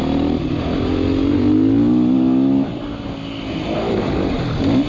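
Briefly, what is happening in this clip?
Sherco SEF 450 single-cylinder four-stroke dirt bike ridden hard.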